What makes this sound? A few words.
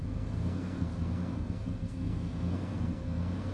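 truck engine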